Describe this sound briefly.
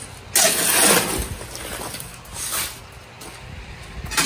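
Footsteps crunching on dry, gravelly soil: a few irregular steps, some short and some drawn out, over a steady low rumble.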